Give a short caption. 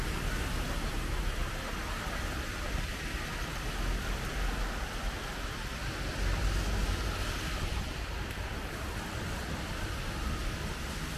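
An emergency vehicle's siren sounding a slow wail.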